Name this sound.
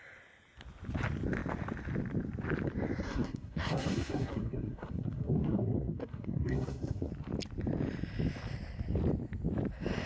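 wind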